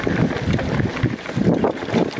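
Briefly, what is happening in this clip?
Mountain bike rolling over a rough gravel and dirt trail: a continuous clattering rattle of tyres on loose stones and the bike jolting over the bumps, made of dense, irregular knocks.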